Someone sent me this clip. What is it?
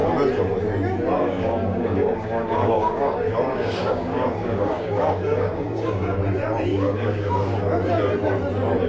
Speech > Conversation / Crowd
Mumbo Jumbo bus 1
FR-AV2, Tascam, processed, talking, XY, NT5, crowd, Rode, solo-crowd, indoor, chatter, mixed